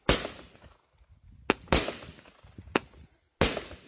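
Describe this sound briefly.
A 110-shot, 25 mm-calibre fireworks cake firing: a string of sharp shots and crackling bursts.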